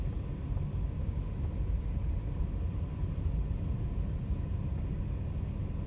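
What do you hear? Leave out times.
Steady low rumble of a car driving, heard from inside the cabin: engine and tyre noise, with a faint steady whine above it.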